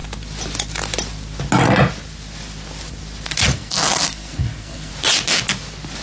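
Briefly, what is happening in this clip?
Clothes being torn apart and cut with scissors: a string of short, irregular ripping and snipping sounds with occasional thuds.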